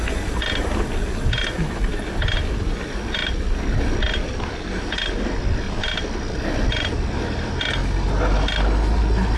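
A mountain bike's drivetrain clicking sharply about once a second while pedalling uphill, over a low rumble. The rider suspects the noise comes from the bottom bracket.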